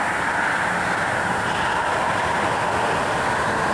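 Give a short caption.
An E-flite UMX Ultrix micro RC airplane's electric motor and propeller buzz steadily in flight, swelling and easing a little as it moves, mixed with wind.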